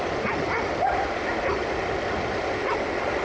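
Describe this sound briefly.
A dog barking repeatedly in short, irregular barks over a steady background noise.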